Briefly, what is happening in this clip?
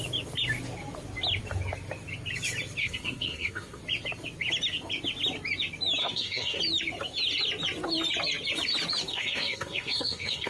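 Young chickens peeping constantly in quick, high chirps as they feed, with scattered sharp taps of beaks pecking on a metal feeder pan.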